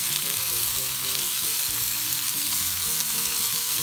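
Pork-wrapped tomato rolls sizzling steadily in the fat rendered from the pork in a hot frying pan, as they are turned with chopsticks.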